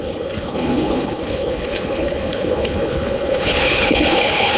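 Electric motor and geartrain of an RC scale crawler running, with a steady whine that comes in about two-thirds of the way through and a couple of small clicks.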